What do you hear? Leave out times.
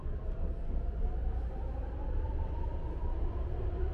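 Legacy-fleet BART train car heard from inside while it runs.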